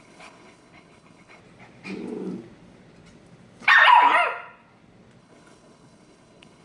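Shiba Inu giving a single sharp play bark that slides down in pitch about three and a half seconds in, the loudest sound here, after a short low growl about one and a half seconds in. Faint clicks of claws on the hard floor.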